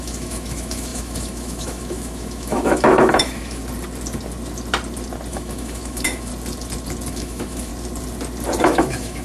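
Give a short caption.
A fork clinks and scrapes against a plate a few times while eggplant slices are dredged in breadcrumbs.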